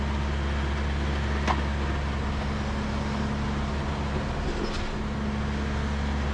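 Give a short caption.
Semi truck's diesel engine running with a steady low drone.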